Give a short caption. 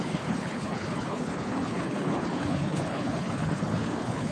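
Steady road traffic noise: an even, continuous rush of passing vehicles.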